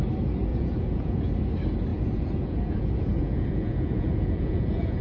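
Steady low noise of a passenger airliner in flight, engines and rushing air heard from inside the cabin.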